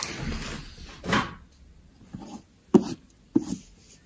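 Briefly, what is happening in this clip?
Bubble wrap rustling and crinkling as a hardcover book is handled and pulled free of it.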